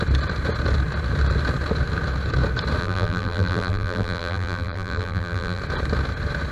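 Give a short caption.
Motorcycle engine running with wind rush on the rider's camera.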